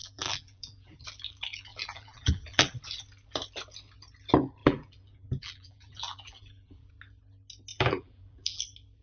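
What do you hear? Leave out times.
Unboxing of a Zoom APH-4N Pro accessory pack: plastic wrap and packaging crinkle and rustle under the hands, with scattered knocks and taps as the boxes and parts are handled and set on the table.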